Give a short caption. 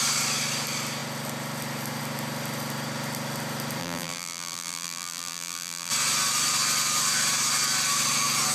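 Stick-welding arc from a 1/8-inch 7018 electrode sizzling steadily as the rod is run into steel tabs.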